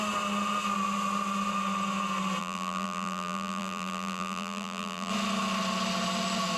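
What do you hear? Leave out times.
Eachine Wizard X220 racing quadcopter's brushless motors and propellers whining steadily in flight, heard from the drone's onboard camera.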